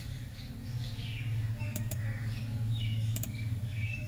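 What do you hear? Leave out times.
Scattered sharp computer mouse clicks over a steady low hum, with faint bird chirps in the background.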